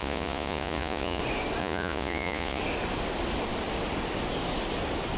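Steady outdoor background hiss, with a few faint, short bird chirps about one to two and a half seconds in.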